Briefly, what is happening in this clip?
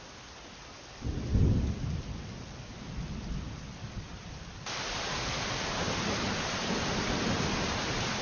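Rain falling steadily.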